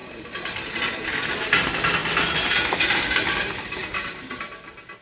Sound effects > Objects / House appliances
OBJWhled-Samsung Galaxy Smartphone, CU Shopping Cart By Nicholas Judy TDC
A shopping cart passing by. Recorded at Lowe's.
foley, pass-by, Phone-recording, shopping-cart